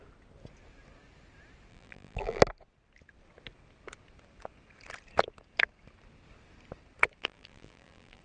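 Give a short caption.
Underwater hiss heard through a submerged action camera, with a few short low puffs.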